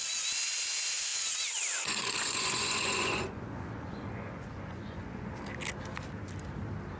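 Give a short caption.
Angle grinder cutting through the plastic housing of a satellite LNB.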